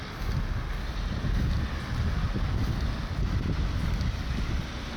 Soundscapes > Urban
Car with studded tires recorded on phone
Car, passing, studded, tires